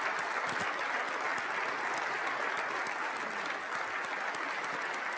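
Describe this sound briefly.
Standing ovation from a large assembly of legislators: many people clapping at once in steady, sustained applause.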